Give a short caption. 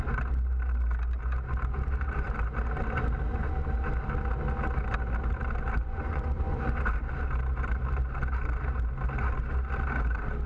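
ATV engine running steadily while riding along a gravel trail.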